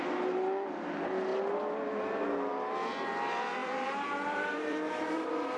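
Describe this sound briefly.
Several racing six-cylinder inline engines at full throttle, their pitch rising and falling as the cars accelerate, brake and pass one another.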